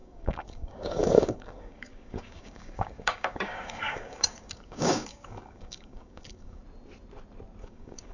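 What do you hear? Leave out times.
Close-miked eating of seolleongtang.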